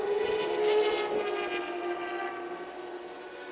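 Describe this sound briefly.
Turismo Carretera race car engines at high revs as the cars pass, the pitch dipping and climbing again with the gear changes.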